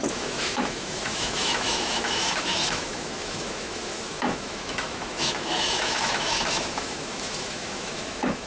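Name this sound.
hand saw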